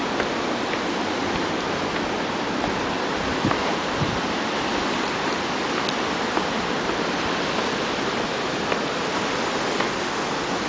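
Steady, even roar of sea surf breaking on the rocky shore below, with a few faint clicks.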